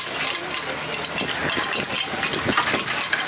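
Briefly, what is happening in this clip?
Takoyaki batter sizzling in a takoyaki pan, with crackling and the short scrapes and taps of metal picks as the balls are turned.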